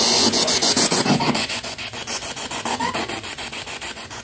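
P-SB7T spirit box sweeping through radio frequencies: a loud hiss of static chopped into quick, even pulses, several a second.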